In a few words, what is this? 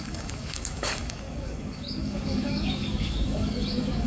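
bird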